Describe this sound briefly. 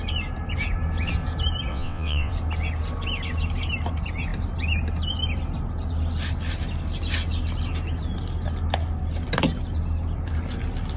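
German Shepherd chewing raw chicken off a paper plate.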